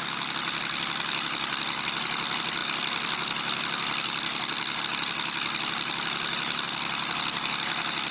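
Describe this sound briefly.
Zlin Z-526F's Walter Minor six-cylinder inverted air-cooled engine and propeller running steadily on the ground during a pre-takeoff engine check, holding one even speed with no change in pitch.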